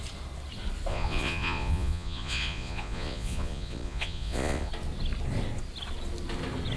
wahlhausen, cowshed, trough
Evening Time at a cowshed. Many Cows standing close by close at a trough. The sound of mouthes and tongues plus some metallic rattling of the trough as the cows move.
Wahlhausen, Kuhstall, Bottich
Am Abend bei einem Kuhstall. Viele Kühe stehen nah beieinander an einem Bottich. Das Geräusch ihrer Mäuler und Zungen sowie ein metallenes Rattern der Bottiche, wenn die Kühe sich bewegen.
Wahlhausen, étable à vaches, abreuvoir
Le soir dans une étable à vaches. De nombreuses vaches concentrées autour d’un abreuvoir. Le bruit des bouches et des langues plus le raclement métallique de l’abreuvoir quand les vaches bougent.
Project - Klangraum Our - topographic field recordings, sound objects and social ambiences
Hosingen, Luxembourg, 11 July, 14:06